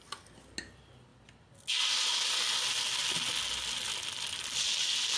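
Tender-coconut (elaneer) appam batter hitting a hot nonstick appam pan and sizzling loudly, starting suddenly about one and a half seconds in and swelling again near the end. A few faint clicks come before it.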